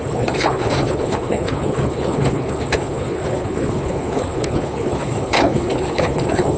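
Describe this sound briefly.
Hands working on a sheet-metal gutter: rubbing, with scattered sharp clicks and taps of the metal parts being handled, over a steady background hiss.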